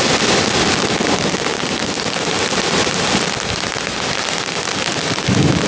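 Heavy rain falling, with many sharp drop hits close by. A deeper low rumble swells near the end.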